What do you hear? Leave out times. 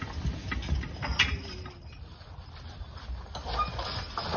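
Team of draft horses walking over dry leaf litter, hooves crunching and shuffling with intermittent clicks and knocks.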